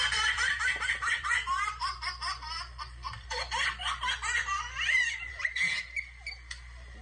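A man laughing loudly and theatrically, a rapid run of high 'ha-ha-ha' notes about five a second, which thins out after about three and a half seconds into a single rising cry. A low steady hum runs underneath.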